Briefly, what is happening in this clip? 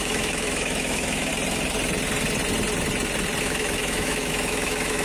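Mitsubishi L300's 2.5-litre four-cylinder diesel engine idling steadily, heard close up in the engine bay.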